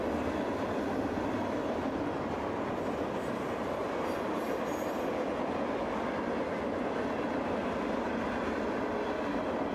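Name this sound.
freight train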